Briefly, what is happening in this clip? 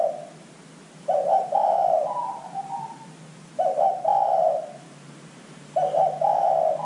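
Spotted dove (derkuku) cooing.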